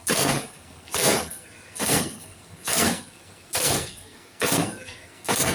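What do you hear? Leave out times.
Thin cotton gamchha towel swung and beaten against long wet hair to shake the water out.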